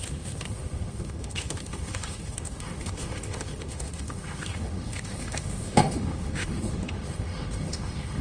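Hand squeezing and mixing flour and water into a wet batter in a stainless steel bowl, with water pouring in at first and small wet squelches and splashes throughout. A single sharp knock about six seconds in.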